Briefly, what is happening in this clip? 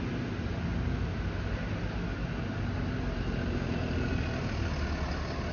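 Hybrid transit bus.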